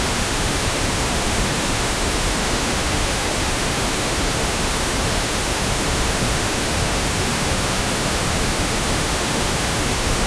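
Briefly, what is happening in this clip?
Steady, unchanging pink-noise hiss, even across all pitches like static, with no tones or events in it.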